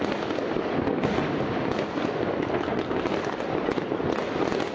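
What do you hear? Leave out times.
Many New Year fireworks and firecrackers going off at once across a wide area. They make a steady, dense din of distant bursts, with frequent sharper individual bangs and crackles over it.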